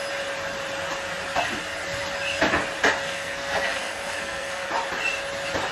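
Steady machine-like hiss with a faint constant tone, and a few light clicks and knocks from a spatula spreading whipped-cream frosting on a cake, clustered around the middle.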